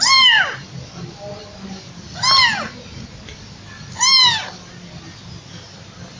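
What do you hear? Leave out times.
A weeks-old kitten mewing.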